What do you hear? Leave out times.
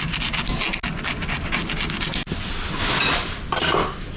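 Rapid scraping and rubbing strokes against a hard surface.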